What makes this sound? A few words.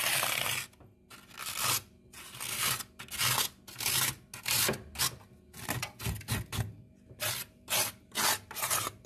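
ice scraping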